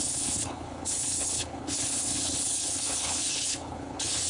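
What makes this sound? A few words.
airbrush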